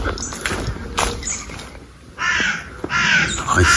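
A bird calls twice, two harsh calls of about half a second each, roughly two and a half and three seconds in, with faint scattered clicks before them.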